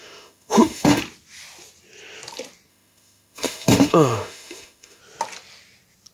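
A partly filled plastic PRIME drink bottle tossed in bottle flips and landing on carpet: dull thuds about a second in and again about three and a half seconds in.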